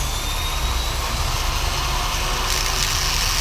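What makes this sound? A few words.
rotary tool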